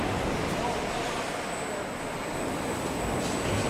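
Steady din of car-body factory machinery: a continuous mechanical noise with no distinct strokes or rhythm.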